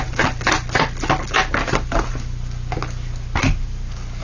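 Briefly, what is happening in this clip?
A tarot deck being shuffled by hand.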